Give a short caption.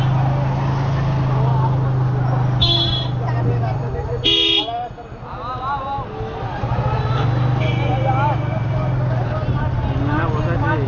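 Motorcycle engine running at low speed.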